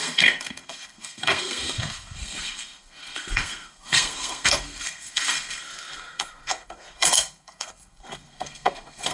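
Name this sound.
drill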